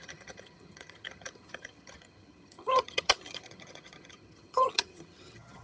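Small screwdriver with a Torx bit backing out the screws of a plastic remote-controller back cover: faint clicks and ticks throughout, with two brief squeaks about three and five seconds in.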